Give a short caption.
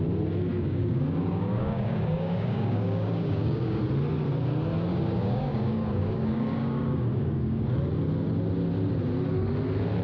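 Several demolition derby cars' engines revving up and down at once, a continuous loud mix of overlapping engine notes rising and falling as the cars accelerate and slow around the arena.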